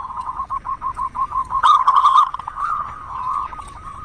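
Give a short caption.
Zebra doves (local perkutut), more than one bird, cooing.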